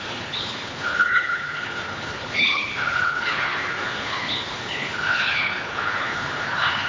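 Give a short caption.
Bird-like whistled calls repeating.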